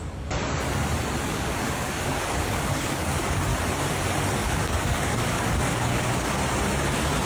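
Brown floodwater rushing across a road, a steady loud noise of fast-moving water. It steps up about half a second in, after a quieter stretch.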